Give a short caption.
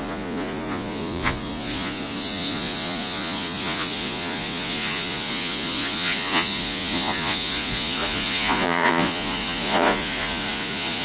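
Water running from a garden hose into a plastic basin of cut wild artichoke pieces, a steady trickle and pour as they are rinsed by hand.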